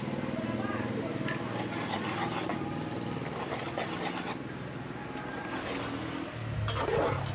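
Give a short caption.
Metal spatula stirring and scraping chicken pieces in a large metal pot, with clanks of the spatula against the pot.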